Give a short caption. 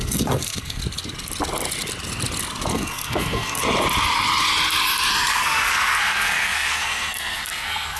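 Road traffic passing by.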